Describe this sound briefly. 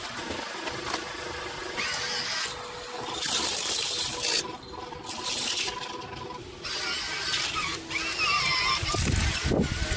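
Outdoor ambience: birds chirping.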